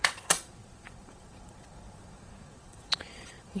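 Plastic cassette tape case clicking as it is handled: two sharp clicks close together, then a couple of lighter clicks about three seconds in.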